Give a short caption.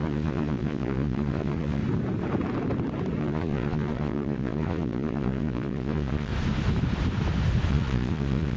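Wind buffeting the microphone in a steady low rumble, over the wash of small waves breaking and running up a sandy beach.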